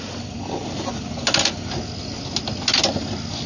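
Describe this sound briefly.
Hand ratchet and 13 mm socket loosening the rear crossmember bolts under a car: scattered single clicks and metal clinks.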